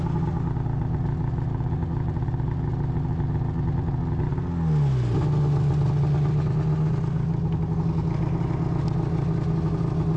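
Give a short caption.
Arctic Cat M8 snowmobile's two-stroke twin engine running.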